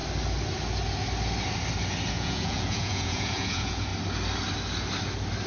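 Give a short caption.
Rolls-Royce turbofans of an Airbus A330-343 running at taxi power as the airliner turns on the apron: a steady, loud jet engine noise with a low rumble underneath.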